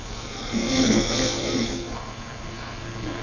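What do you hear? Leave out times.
A person breathing heavily and close to the microphone, in two long noisy breaths with some low throat noise.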